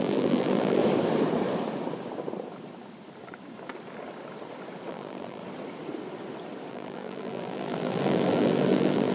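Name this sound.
ocean waves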